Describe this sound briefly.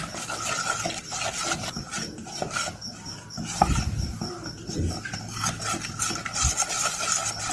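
A spoon stirring a thick batter of rice flour, wheat flour and hot sugar water in a steel bowl: faint, irregular scraping with scattered light knocks of the spoon against the bowl.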